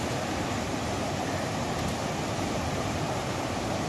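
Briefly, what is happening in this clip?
Steady rushing of a shallow river flowing over rocks, an even unbroken wash of water noise.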